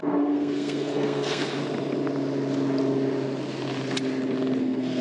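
Small electric boat motor, likely a kayak trolling motor, switching on about a quarter second in and running with a steady hum that sags slightly in pitch.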